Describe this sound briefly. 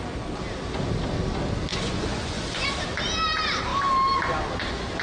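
Reverberant indoor pool-hall ambience: a steady wash of distant voices and hiss.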